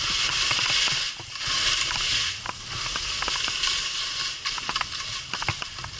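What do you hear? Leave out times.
Skis turning on snow.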